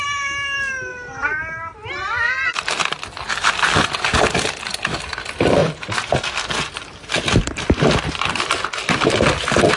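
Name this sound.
cat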